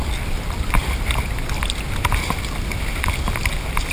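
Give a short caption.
A swimming dog paddling through lake water. Water splashes and sloshes right against the camera strapped to its back, with a steady low rumble and many small irregular splashes.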